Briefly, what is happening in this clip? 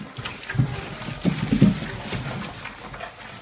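A litter of 34-day-old Dobermann puppies feeding together from one bowl: irregular small grunts and eating noises, over the crackle of shredded newspaper shifting under their paws.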